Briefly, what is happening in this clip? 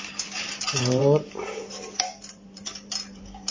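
Metal and ceramic clinking and knocking as a ceramic terminal connector is handled and pressed into an electric heater's metal reflector bowl.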